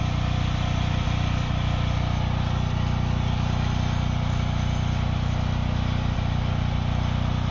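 Brake cleaner jetting steadily from a pressurized spray can onto the brake caliper bracket and rotor: an even, continuous hiss with a steady low hum beneath it.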